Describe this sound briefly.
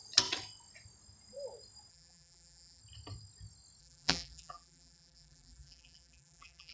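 Insects trilling in a steady high-pitched drone.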